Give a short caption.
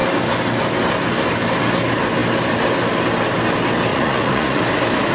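Nylon-brush onion and potato washing-peeling machine running, its brush rollers churning a load of onions under a water spray jet. A steady, even mechanical noise with a low hum that does not change.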